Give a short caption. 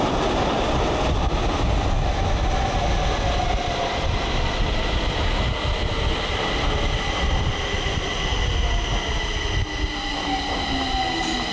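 Stockholm metro train pulling into an underground station and braking to a stop: a loud rumble of wheels on the rails, with a whine that falls steadily in pitch as the train slows and thin, steady high tones above it.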